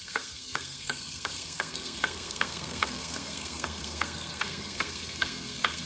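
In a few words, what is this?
knife chopping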